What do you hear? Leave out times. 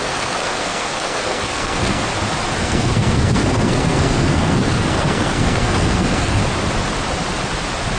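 Steady rain falling.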